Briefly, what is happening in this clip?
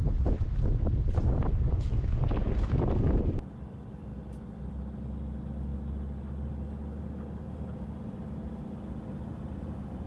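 A ute being driven, heard from inside the cab: a steady low engine and road rumble.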